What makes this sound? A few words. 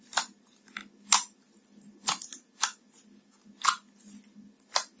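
slime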